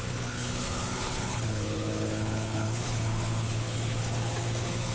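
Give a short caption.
Porsche Cayman 981's naturally aspirated flat-six pulling under hard acceleration, heard from inside the race car's cockpit.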